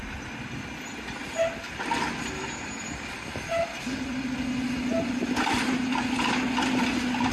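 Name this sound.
garbage truck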